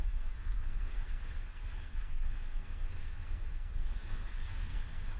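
Wind buffeting the microphone on a bicycle descending at speed: a gusty low rumble that rises and falls unevenly, over a steady rushing hiss.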